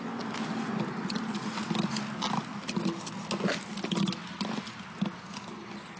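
Irregular clinks, knocks and short creaks from a fallen tire swing's rusty chains and fittings as the swing keeps moving near the ground.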